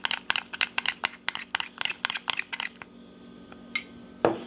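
Metal spoon clinking quickly and rapidly against a small glass bowl while stirring sugar icing, about six clinks a second; the stirring stops about two-thirds of the way through, and two knocks follow near the end.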